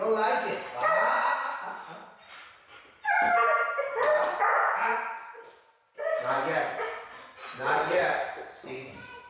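A puppy whining and yipping in three long, wavering bouts with short breaks between them, while it jumps up at the handler's hand.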